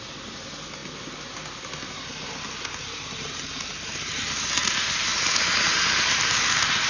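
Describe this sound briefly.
N gauge model train (Micro Ace Meitetsu KiHa 8000 series six-car set) running on TOMIX canted track.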